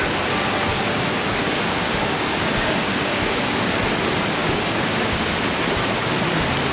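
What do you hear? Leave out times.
Steady rush of flowing river water, close and loud, with no pitch and no breaks.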